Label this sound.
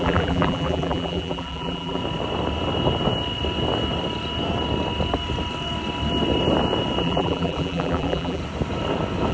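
engine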